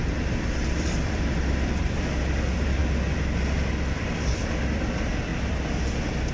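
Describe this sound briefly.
Steady road and engine rumble of a moving car, heard from inside the cabin, with a few faint ticks here and there.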